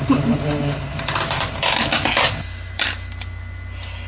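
A quick run of sharp light clicks and knocks about halfway through, and one more click a second later, from something being handled. A steady low hum runs underneath.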